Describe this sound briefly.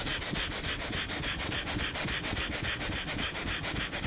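Bhastrika pranayama (bellows breath): rapid, forceful breaths in and out through the nose with the mouth closed, in a fast, even rhythm of short puffs that keeps going without a break.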